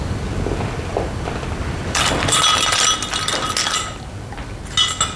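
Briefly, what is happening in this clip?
Bright tinkling and clinking, glassy and ringing, in two runs.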